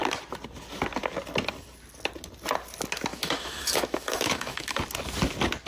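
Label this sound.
plastic wrapper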